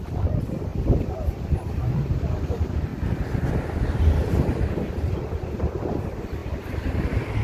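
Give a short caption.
Wind buffeting the microphone, a steady uneven low rumble, with faint indistinct voices in the background.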